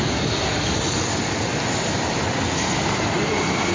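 Steady roadside traffic noise with a low vehicle engine rumble.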